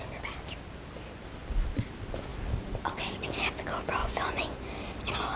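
A boy whispering close to the microphone, a few soft breathy phrases, mostly in the second half.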